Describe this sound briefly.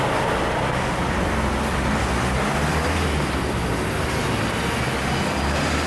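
Road traffic on a town street.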